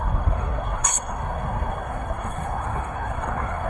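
A single short, high-pitched squeak about a second in, over a steady outdoor background hiss and low rumble.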